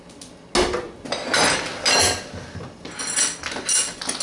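Kitchenware being handled and moved about on a counter: a string of knocks and clinks from pans, dishes and utensils.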